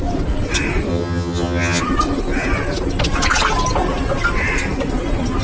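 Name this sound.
crow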